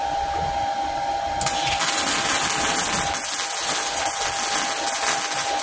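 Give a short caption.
Arc welding rebar to a steel stand.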